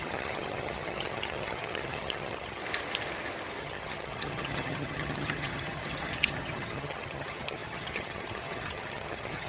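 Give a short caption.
Steady rushing of strong wind and rain, with scattered sharp ticks.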